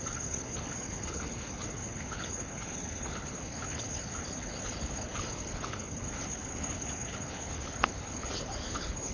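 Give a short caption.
Insects droning steadily at a high, even pitch.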